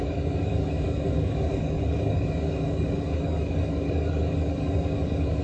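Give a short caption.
TTC 1353 diesel city bus heard from inside the passenger cabin while driving: a steady engine drone with road rumble.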